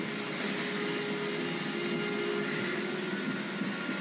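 A steady mechanical whirring hum with a held low tone, which fades out near the end.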